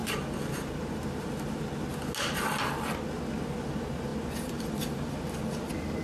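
Wooden embroidery hoop being taken off the fabric: a sharp clack about two seconds in, then a softer knock half a second later, with a few faint ticks of handling.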